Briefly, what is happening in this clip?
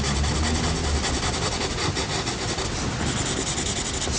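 Coloured pencil scratching across drawing paper in short strokes, laying in dark brown along the curls of hair.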